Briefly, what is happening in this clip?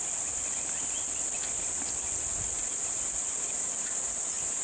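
Steady, high-pitched drone of an insect chorus.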